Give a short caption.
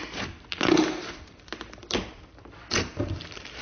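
Hands kneading, stretching and pressing a large lump of thick slime studded with small beads and glitter: irregular sticky squishes and short sharp pops as air pockets in it are squeezed, with two brief pauses.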